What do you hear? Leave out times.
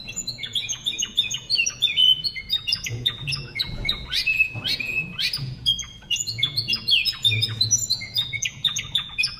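Small songbirds singing continuously: a dense, rapid stream of short chirps, twitters and trills.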